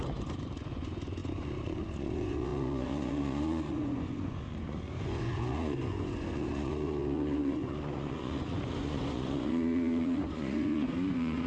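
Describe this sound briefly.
KTM dirt bike engine under hard riding, its pitch repeatedly climbing and dropping as the throttle is opened and closed over rough ground.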